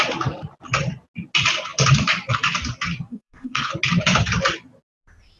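Typing on a computer keyboard: quick runs of keystrokes broken by short pauses, stopping about a second before the end.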